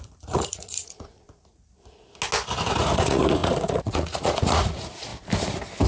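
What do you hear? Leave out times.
Packing tape being cut and torn from a cardboard shipping box, the flaps pulled open and paper packing crumpled as it is pulled out.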